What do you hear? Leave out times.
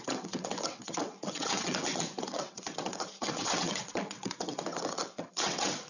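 Speed Stacks plastic sport-stacking cups being rapidly stacked up and down on a StackMat: a fast run of clattering clicks and taps.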